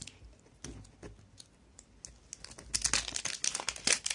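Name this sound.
wrapper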